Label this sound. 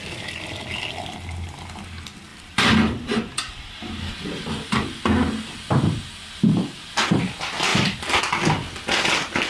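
teapot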